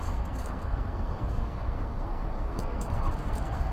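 Steady outdoor background noise: a low rumble with a soft hiss above it, with no distinct event standing out.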